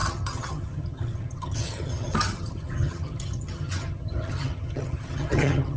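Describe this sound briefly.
Eating sounds: chewing.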